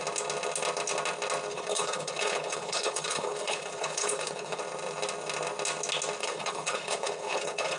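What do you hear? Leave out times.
A thin stream of water running from a tap into a sink, with many irregular splashing clicks over a faint steady hum.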